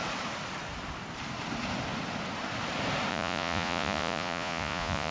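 Steady wash of small waves breaking on a sandy beach, with light wind buffeting the microphone now and then.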